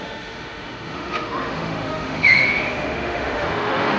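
Street traffic noise, with a short high squeal about two and a half seconds in.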